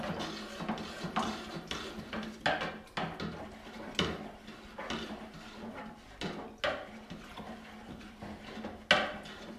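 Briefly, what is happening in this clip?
Wooden stirring stick knocking and scraping inside a jar of liquid while being stirred, with scattered sharp knocks.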